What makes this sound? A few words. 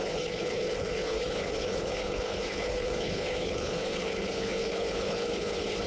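motorcycle engine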